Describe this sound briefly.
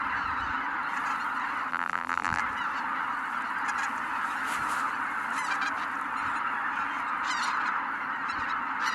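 A huge flock of greater white-fronted geese calling en masse as they take off from their roost, a dense din of overlapping honks that slowly thins and grows quieter.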